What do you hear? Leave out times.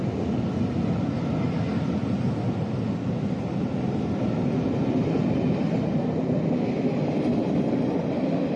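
Passenger coaches rolling past on the rails.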